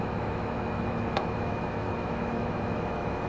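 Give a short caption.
Inside an Osaka Municipal Subway Series 10 car: a steady hum of the train's equipment with faint steady tones and a single click.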